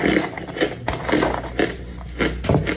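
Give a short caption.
Dampened, powdery chalk-like blocks crunching and crumbling as they are squeezed apart by hand and bitten, a run of irregular crisp crunches.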